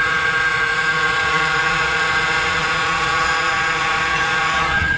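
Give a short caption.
Suzuki PV 60cc moped's single-cylinder two-stroke engine running at high revs while riding.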